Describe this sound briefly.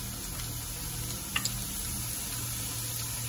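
Zucchini fritter batter frying in shallow hot oil in a frying pan.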